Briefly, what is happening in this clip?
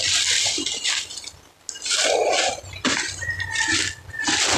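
Irregular footsteps crunching and rustling through dry fallen leaves and straw, with short pauses.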